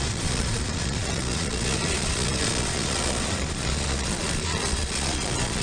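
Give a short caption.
Freight train cars loaded with containers rolling steadily past: a continuous deep rumble of steel wheels on rail, with repeated clacks of the wheels.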